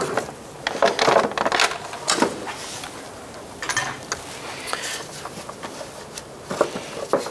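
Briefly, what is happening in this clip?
Cordless electric ratchet spinning an 8 mm socket to back out the fasteners of a plastic air box cover, in two steady motor runs.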